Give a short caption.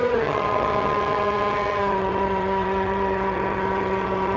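Motor and propeller of a Slow Flyer 1400 RC model airplane, heard close up from the onboard camera as a loud, steady whine.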